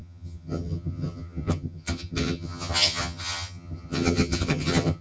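Hands twisting and working a rubber handlebar grip on a bike handlebar: irregular clicks, taps and short rubbing scrapes, in clusters.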